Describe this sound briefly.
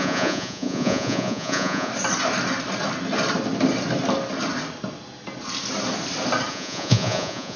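Spoon scraping and clinking against the inside of an aluminium cooking pot as chickpea curry is stirred.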